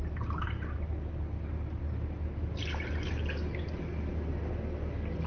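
Milk poured from a cup into pancake batter in a mixing bowl, in short splashing pours. The loudest pour comes about two and a half seconds in, over a low steady hum.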